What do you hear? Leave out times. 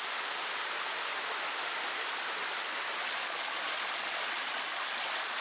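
Mountain stream water rushing and splashing over a small waterfall among rocks, a steady rushing sound.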